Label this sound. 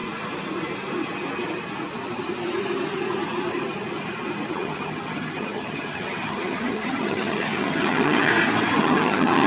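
ambient noise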